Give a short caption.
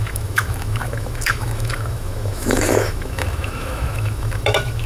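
Close-up chewing of egg noodles and pork in soup, with many small wet mouth clicks and smacks, over a steady low hum.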